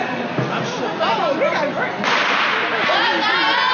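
A single starter's gun shot about two seconds in, sharp and echoing in a large indoor arena, over spectators' chatter; the crowd noise swells after the shot as the relay race begins.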